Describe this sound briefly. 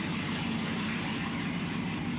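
A vehicle engine running steadily: a constant low drone with an even rushing noise over it.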